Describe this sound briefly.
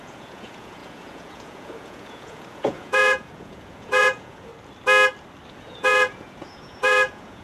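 A sharp knock.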